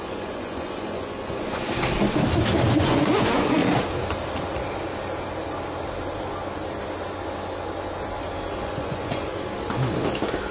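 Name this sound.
rustling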